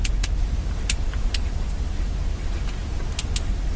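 Steady low rumble of a car cabin, with about seven sharp, irregular clicks of long fingernails tapping on a phone screen, several close together near the start and a pair later on.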